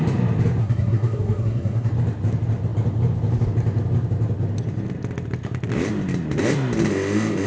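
Yamaha RD250 two-stroke parallel-twin engine idling steadily. From about five and a half seconds in it is revved up and down, its pitch rising as the bike pulls away.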